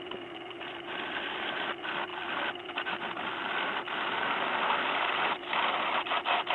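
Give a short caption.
Wood lathe spinning an ash bowl blank while a bowl gouge cuts into it: a steady machine whirr with a low hum and the scraping hiss of wood being cut.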